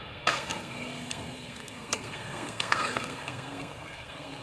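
Chicken and gravy sizzling in a wok while a metal spoon stirs it, scraping and clinking against the pan. The sharpest clink is about half a second in, and a few more follow around two and three seconds in.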